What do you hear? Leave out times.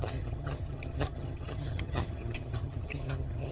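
A man slurping long, chewy Hamhung-style cold buckwheat noodles (naengmyeon) into his mouth without biting them off, many short wet sucking clicks over a steady low hum.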